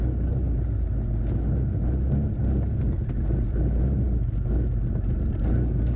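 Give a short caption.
Off-road 4x4 vehicle driving along a rough track: a steady, low engine and drivetrain rumble.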